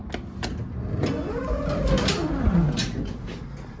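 Two sharp clicks as an elevator hall call button is pressed, then a whine that rises and falls in pitch over about a second and a half, among a few light knocks.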